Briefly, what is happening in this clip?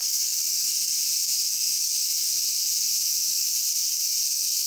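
A dense, steady chorus of cicadas, high-pitched and loud throughout.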